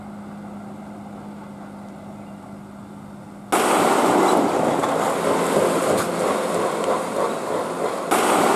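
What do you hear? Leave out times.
Loaded 14-wheel tipper lorry: a long horn blast whose pitch slides slowly down as the lorry moves. It stops abruptly, leaving a quieter steady hum.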